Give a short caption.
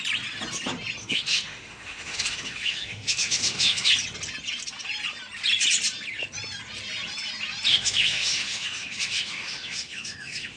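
Budgerigars, adults and chicks, in a nest box making a continuous raspy chatter of chirps and squawks.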